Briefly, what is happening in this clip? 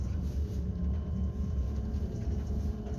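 LAZ E183A1 trolleybus accelerating.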